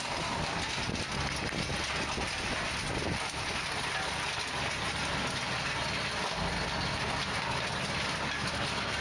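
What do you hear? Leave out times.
Kongskilde Stonebear stone picker at work, a dense continuous clatter and rattle of stones being raked up and thrown against its metal hopper, over the tractor's engine running under load.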